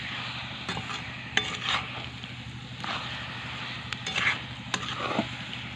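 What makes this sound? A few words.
stirring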